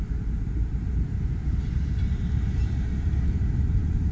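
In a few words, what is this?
outdoor ambience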